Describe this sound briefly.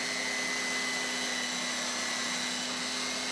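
Handheld electric belt sander mounted upright on a bench, running steadily with a low hum and a high whine while a small wood block is held against the belt to round over its edges.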